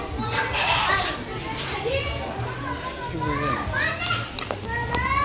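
Many voices of children and adults chattering and calling over one another, with a long, high shout near the end.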